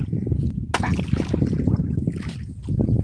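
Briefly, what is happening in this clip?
Sea water sloshing and lapping against the hull of a small wooden outrigger boat.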